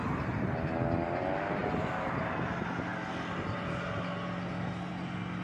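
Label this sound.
car traffic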